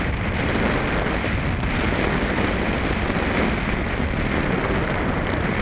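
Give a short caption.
Air rushing over the onboard camera's microphone on a Multiplex Easystar electric glider in flight.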